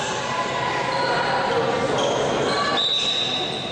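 Handball match play in a sports hall: the ball bouncing on the court, short high squeaks scattered throughout, and players' voices echoing in the hall.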